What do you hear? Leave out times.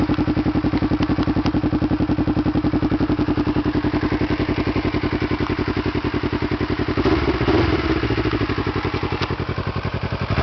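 Kawasaki Ninja 250R's parallel-twin four-stroke engine through a full Tyga exhaust system.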